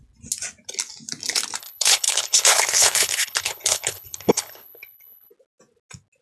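A Panini Donruss basketball card pack's wrapper being torn open by hand, crinkling and tearing for about four seconds, most intense in the middle. The sound stops about four and a half seconds in.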